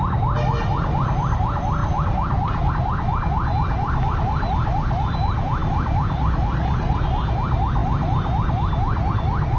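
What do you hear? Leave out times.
Dense motorbike and scooter traffic: a steady low rumble of many small engines.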